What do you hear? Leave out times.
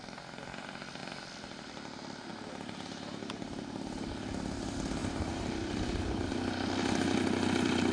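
Engine of a 30%-scale Extra radio-controlled aerobatic plane running at low throttle as it lands and taxis. It grows louder as the plane comes closer.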